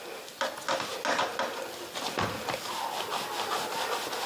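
Hands working stiff chakli dough on a steel plate: a few light knocks in the first two and a half seconds, then soft steady rubbing.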